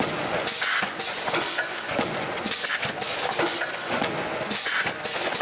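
Paper-bag take-off conveyor on a packaging line running: a dense mechanical clatter with sharp clicks and knocks, and short hissing bursts every second or two as bags are indexed through and their flaps folded shut.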